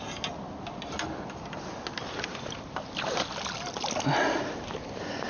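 Water splashing and sloshing in irregular bursts as a hooked carp is brought in to the bank.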